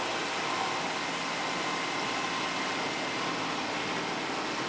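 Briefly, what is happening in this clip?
Miniature GP40-outline locomotive's engine running steadily while the train is on the move, heard from the car just behind it, along with a steady rush of wheel and track noise.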